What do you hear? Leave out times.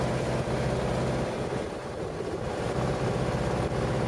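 Boat engine running steadily while under way, its note shifting a few times.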